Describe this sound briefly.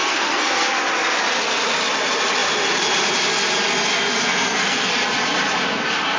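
Boeing 737 twin-jet at takeoff thrust climbing out close by.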